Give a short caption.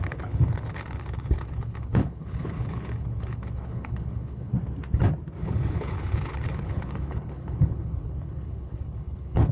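Aerial fireworks display.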